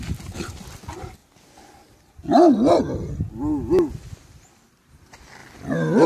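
Great Dane making short, arching play barks and woofs in three bouts, as if answering back, after a scuffle of movement on the ground at the start.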